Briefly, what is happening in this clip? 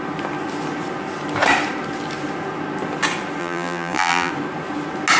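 Samosa pastry sheets being handled and folded on a crinkly foil tray: five short, sharp handling noises, the last two close together, over a steady low hum.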